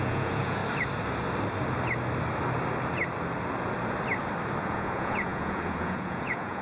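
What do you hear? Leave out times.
Road traffic at a busy city intersection: cars passing and engines running.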